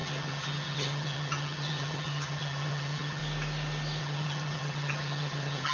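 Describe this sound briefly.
A steady low hum with faint, scattered small ticks.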